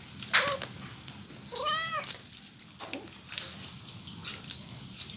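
A cat meowing twice: one arching meow, rising then falling, about one and a half seconds in, and a shorter one near the end, with a few sharp clicks in between.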